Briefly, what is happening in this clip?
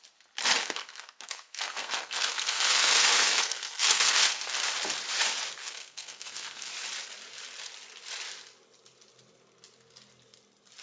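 Thin plastic carrier bags and a clear plastic cereal bag rustling and crinkling as they are handled and opened, in irregular bursts with short pauses. A brief steady outdoor hiss comes before the handling starts.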